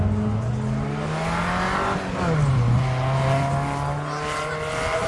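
Hillman Imp's rear-mounted four-cylinder engine revving up as the car accelerates on the circuit. The pitch climbs for about two seconds, falls sharply, then holds steadier.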